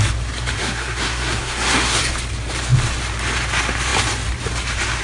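White wrapping paper rustling and crinkling in soft, irregular bursts as it is pulled off a plastic model horse, with one soft low thump about three seconds in and a faint low hum underneath.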